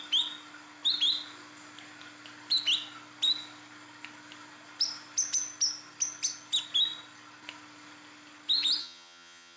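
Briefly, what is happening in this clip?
Female brown-throated sunbird calling: quick clusters of two to six short, sharp, high chirps, each sweeping downward, repeated over and over with short pauses between clusters. A faint steady low hum lies underneath.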